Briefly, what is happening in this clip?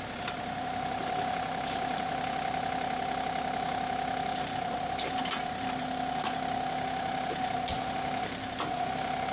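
John Deere 2038R compact tractor's three-cylinder diesel running steadily, with a steady whine, as its backhoe bucket digs at a small stump.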